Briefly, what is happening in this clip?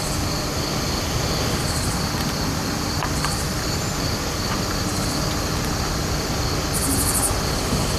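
Crickets chirping steadily, with repeated bursts of higher-pitched insect trilling. Over them, a collie tears and chews at sweet corn husks, and two sharp clicks stand out.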